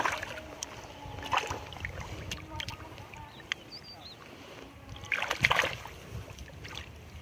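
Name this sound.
water splashing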